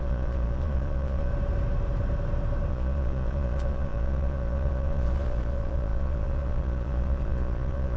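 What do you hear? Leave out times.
Volvo semi truck driving at a steady speed: a constant drone of engine and road noise with an even hum running through it, and a few faint ticks.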